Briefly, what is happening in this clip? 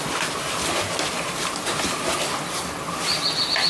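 Kishu Inu puppies suckling at their mother: a scatter of small wet clicks and newspaper bedding rustling.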